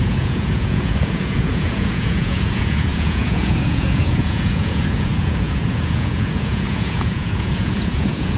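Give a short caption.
Steady road traffic noise along a busy city boulevard, mixed with a low rumble from a handheld phone microphone jostled while jogging.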